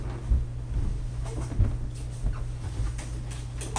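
Scattered faint clicks and knocks over a steady low hum, with a sharper click near the end.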